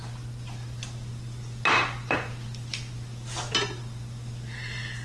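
Kitchenware being handled: a ceramic plate set down on a wooden cutting board and metal kitchen tongs moved to the pan of chili, giving two sharp knocks about half a second apart near the middle, then a smaller click and a few faint clinks, over a low steady hum.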